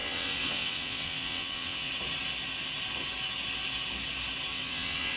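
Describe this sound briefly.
Fadal EMC CNC vertical machining center running a test program, its axis drives moving the table and spindle head with the spindle turning slowly.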